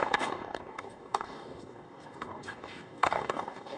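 Sharp smacks of solid paddles hitting a rubber ball and the ball hitting the wall in a one-wall paddleball rally: a quick cluster at the start, two single cracks in the next second and a half, and another cluster about three seconds in.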